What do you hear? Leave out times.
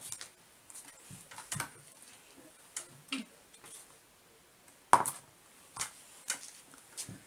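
Scattered light taps and clicks of hands working a homemade cardboard game model, cardboard and plastic pieces knocking on a cardboard board.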